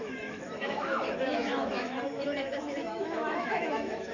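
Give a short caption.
Many people talking at once: a steady hubbub of overlapping voices with no single voice standing out.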